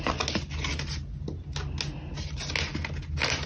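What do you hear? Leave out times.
Paper banknotes and a paper envelope being handled: faint rustling and crinkling of paper, with a few short crisp strokes as bills are fingered and slipped into the envelope.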